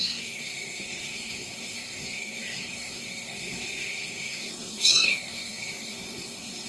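A young kitten meowing while it is washed under a running kitchen tap. A few faint, high mews come in the first half, then one loud, high-pitched meow about four and a half seconds in, over the steady hiss of tap water into a stainless steel sink.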